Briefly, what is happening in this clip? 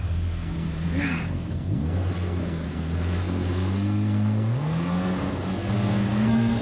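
Jet ski engine running under way, with water spray and wind rushing past.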